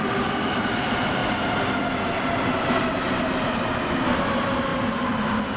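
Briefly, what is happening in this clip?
Mexico City Metro train running past along the platform.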